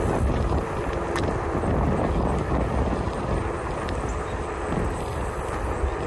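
Wind buffeting the microphone while moving at speed along an asphalt path, a steady low rumble with a few faint clicks and knocks.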